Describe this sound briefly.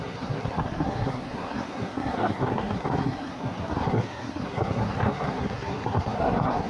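Passenger train running through a station's track yard: steady rumble and hiss of wheels on rails with dense rapid clatter, heard at a carriage window.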